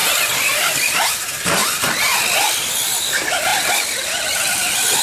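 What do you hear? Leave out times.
Radio-controlled short course trucks' motors whining.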